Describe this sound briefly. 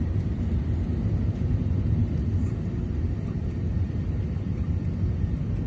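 Steady low rumble of a jet airliner's cabin on final approach, engines and airflow heard through the window seat beside the wing.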